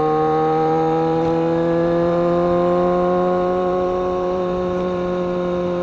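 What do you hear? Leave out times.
BMW K1200R Sport's inline-four engine and exhaust under way.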